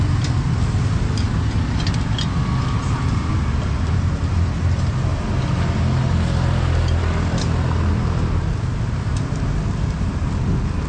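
Steady street traffic noise, motor vehicle engines running in a low rumble, with scattered light clicks and clatter.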